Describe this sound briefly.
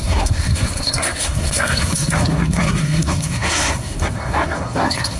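A dog panting and breathing hard while tugging on a ball toy.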